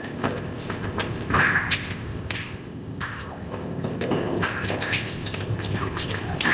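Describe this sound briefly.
Fencing bout: sharp clicks and knocks of blade contact and footwork on the strip.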